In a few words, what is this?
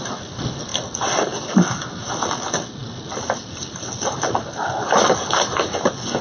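deco mesh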